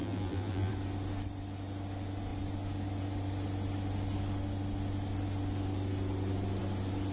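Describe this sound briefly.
Machinery running steadily with a deep, even hum.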